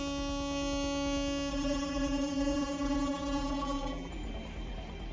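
Train horn sounding one long steady blast of about four seconds at the flag-off of a container train, then cutting off.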